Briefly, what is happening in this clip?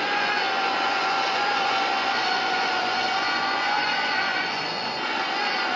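Parrot Bebop 2 quadcopter drone in flight, its propellers giving a steady whine of several layered tones.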